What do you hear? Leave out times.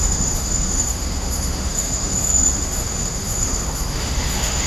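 Insects chirring in a steady, high-pitched drone from riverside vegetation.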